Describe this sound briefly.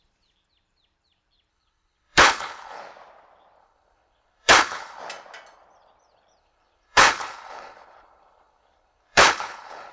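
Five pistol shots from a Colt 1903 Pocket Hammerless firing .32 ACP.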